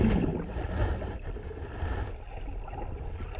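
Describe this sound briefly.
Muffled underwater sound from an action camera held under the surface: water sloshing and gurgling, with a steady low rumble and a few brief louder swells.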